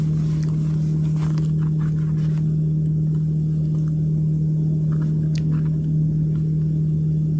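A steady low hum, with a few faint clicks and rustles from a leather sunglasses case being handled, its snap flap opened.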